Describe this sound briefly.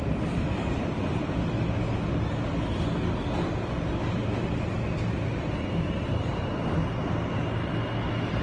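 New York City subway train heard from inside the car while running through a tunnel: a steady loud rumble with scattered clicks of the wheels over the rails.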